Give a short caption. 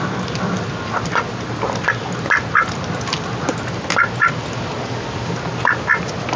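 Domestic duck giving short, quiet quacks, several of them in quick pairs.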